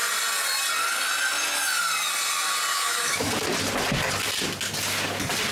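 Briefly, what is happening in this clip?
A power saw running steadily as it cuts through wooden floor planks.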